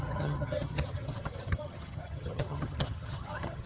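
Soccer ball being kicked on grass: sharp thuds about a second in, then twice close together near the end, with faint children's voices behind.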